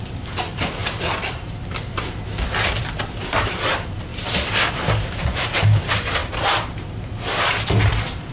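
Large foam packing pieces from a speaker crate being lifted off and handled, a string of short scrapes and rustles, with two dull thumps about six and eight seconds in.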